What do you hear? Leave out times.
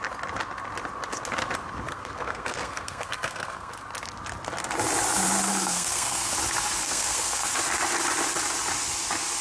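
Frozen mixed vegetables going into hot oil in a pot: scattered clicks and crackles.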